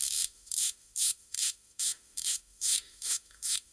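Hand work on a Shimano Katana 4000 HG spinning reel around its handle: about ten short, hissy rubbing strokes, a little over two a second.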